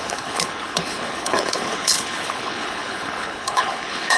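Small twig-and-wood campfire crackling, with sharp irregular pops over a faint hiss. Near the end a few quick metallic clinks with a short ring, as of a metal pot being handled.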